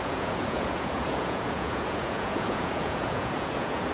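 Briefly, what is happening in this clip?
Fast river water rushing over rocks in a shallow rapid: a steady, even rushing.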